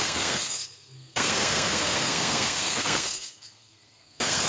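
Aluminium pressure cooker whistling: its weighted vent lets off loud hissing bursts of steam. One burst ends about a second in, a second runs about two seconds, and a third starts near the end. The whistles mean the cooker is at full pressure, and they are counted to time the cooking of the dal and vegetables.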